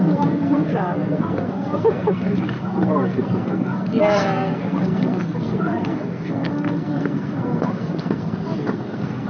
København, Denmark - The small mermaid
Posed on a rock, the little mairmaid is the symbol of the Copenhagen city. A lot of tourists are trying to make a selfie, while jostling themself unceremoniously. This is the daily nowadays tourism. A friend said me that Den Lille Havfrue (the name in Danish) is a tourist trap, but he said more : it's a black hole ! It was true.
15 April, 14:00